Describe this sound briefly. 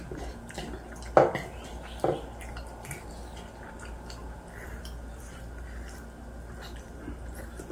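People eating braised pork back ribs with rice: chewing and biting meat from the rib bones, with scattered small clicks and a few sharp knocks.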